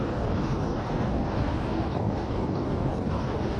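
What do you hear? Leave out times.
Car accelerating.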